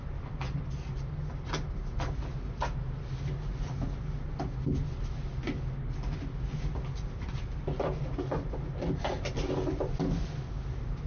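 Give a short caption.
Cardboard card box being opened and handled with gloved hands: a dozen or so scattered sharp taps and knocks of box and packaging, over a steady low hum.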